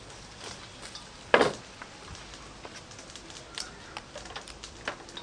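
Light clicks and crackles of hands handling fresh lemongrass and green leaves, with one louder thump a little over a second in as the bundle of lemongrass stalks is set down into a stainless steel bowl.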